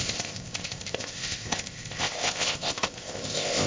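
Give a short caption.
Foil pouch of freeze-dried pasta bolognese crinkling and rustling as it is handled and opened, with dry pasta tipped out of it into a camping pot.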